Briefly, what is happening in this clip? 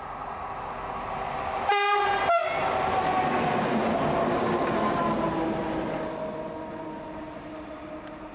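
A freight train hauled by a Fret SNCF locomotive passing at speed: the rumble of its approach builds.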